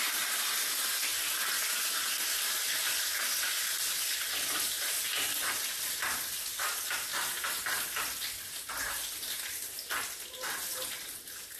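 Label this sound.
frying oil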